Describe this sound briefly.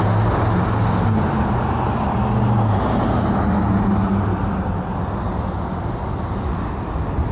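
Road traffic: a steady rush of tyres and engines with a low engine hum, swelling and fading as several vehicles pass.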